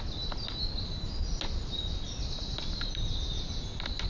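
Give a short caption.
A crow's beak pecking at seeds and hazelnuts on a plastic feeder tray: sharp, irregular clicks and taps.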